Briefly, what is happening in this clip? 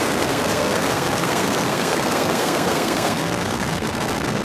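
Loud, steady wind noise.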